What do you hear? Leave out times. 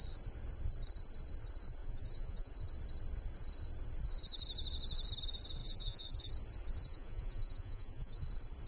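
Steady chorus of night insects: an unbroken high-pitched trill, with fainter, higher-pitched insect calls layered above it.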